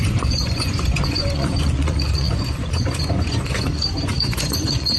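Horse's hooves clip-clopping on a dirt track as it pulls a cart, over a steady low rumble of the moving cart. The hoof clicks grow louder near the end.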